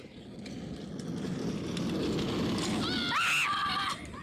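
Hard plastic wheels of a child's push-along ride-on toy car rumbling over asphalt, growing louder over the first two seconds and dropping off about four seconds in. A child's high, wavering squeal rises over it about three seconds in.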